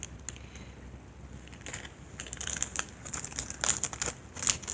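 Small plastic wrapper crinkling in the hands: irregular crackles start about two seconds in and grow busier toward the end.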